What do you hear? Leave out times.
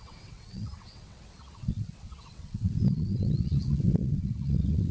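Birds calling with short repeated chirps, broken by bursts of low rumbling.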